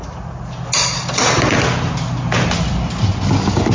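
Rustling, then plastic clicks, knocks and scrapes as the black screw cap on a white plastic tank is gripped and unscrewed. Under it runs a steady low hum from a shop heater.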